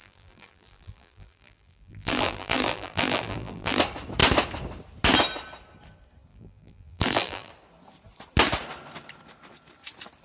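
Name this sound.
pistol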